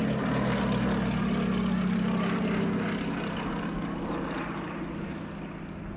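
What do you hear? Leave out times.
Vintage propeller aircraft with a radial engine flying past low.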